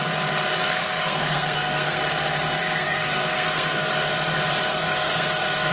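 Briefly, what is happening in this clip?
CNC milling machine with a half-inch wood router bit at about 1500 rpm, cutting a pocket in a block of composite plastic. It runs steadily, with several constant whining tones over the noise of the cut.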